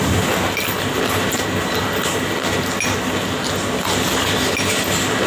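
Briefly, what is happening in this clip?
Spoon stirring slate pencil powder and lumps of banslochan in a glass bowl: soft scraping with a few sharp clicks.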